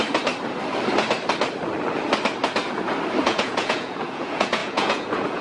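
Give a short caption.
Railway carriages rolling past at close range, their wheels clicking over the rail joints in a steady, repeating rhythm of paired knocks.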